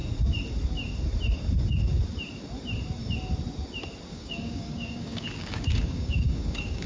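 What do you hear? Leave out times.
Outdoor ambience.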